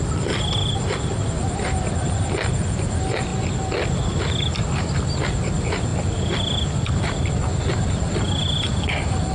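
Crickets trilling steadily, high-pitched, with a shorter chirp every second or two. Scattered sharp clicks and cracks of a raw shrimp's shell being pulled apart by hand.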